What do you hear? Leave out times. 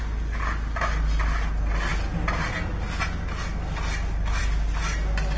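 Small steel trowel scraping and pressing repair mortar into a honeycomb void in concrete, in many short, irregular scraping strokes, over a steady low hum.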